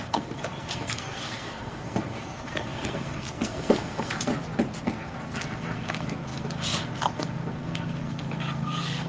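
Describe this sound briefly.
A dog moving about on a tiled floor: scattered light clicks and taps at irregular intervals, over a faint steady low hum.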